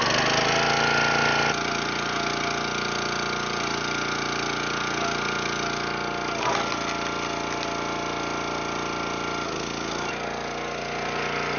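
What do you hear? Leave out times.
The small gas engine of a Countyline 25-ton log splitter running.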